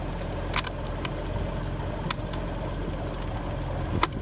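A sailboat's engine running steadily as the boat motors out, a low even hum, with a few light clicks and knocks on deck and a sharper knock near the end.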